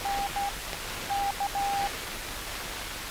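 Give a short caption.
Morse code received on the SCR-274 low-frequency aircraft receiver switched to CW.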